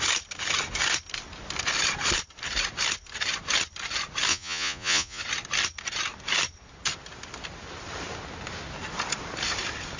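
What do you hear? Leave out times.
A metal lantern pole jabbed repeatedly into dry turf.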